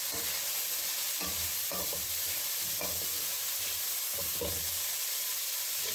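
Chicken strips, carrot and capsicum sizzling steadily in hot oil in a metal pot while a metal slotted spatula stir-fries them, scraping and clinking against the pot about six times at irregular intervals.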